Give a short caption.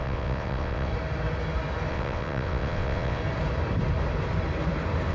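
A long string of railroad tank cars rolling past: a steady low rumble of wheels on rail.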